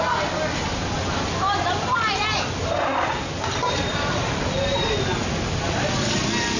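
Voices talking in a busy open-air kitchen, with a wok of noodles being stir-fried and sizzling loudly from about five and a half seconds in.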